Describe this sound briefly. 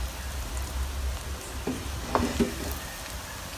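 Wooden spatula mixing biryani rice in a pan, knocking and scraping against the pan several times, over a faint sizzle.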